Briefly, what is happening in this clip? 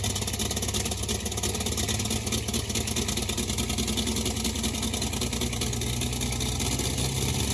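Slick 540 aerobatic plane's six-cylinder Lycoming 540 piston engine starting. The starter cranks briefly.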